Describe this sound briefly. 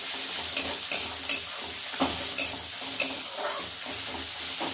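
Onions and ginger-garlic paste frying in mustard oil in a kadhai, with a steady sizzle, while a steel spatula stirs them and scrapes and clinks against the pan at an irregular pace.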